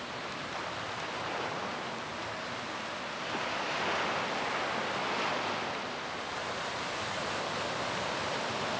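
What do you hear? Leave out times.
Surf washing onto a beach.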